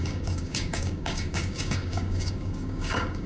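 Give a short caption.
A deck of oracle cards shuffled by hand.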